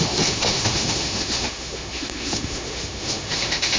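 Birds calling low among scattered soft knocks and rustles, with one sharp click a little over two seconds in.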